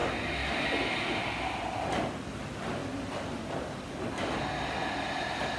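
Slow, audible ujjayi breaths drawn through the throat while holding downward dog: a long hissing breath, a softer one, then another hissing breath beginning near the end, over a low steady rumble.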